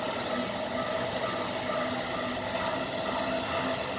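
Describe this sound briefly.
A Japanese level crossing's warning bell rings steadily while an electric commuter train passes behind it with a running rumble and a high whine.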